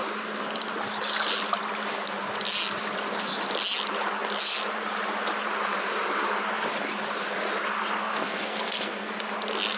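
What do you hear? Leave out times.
Riverside ambience.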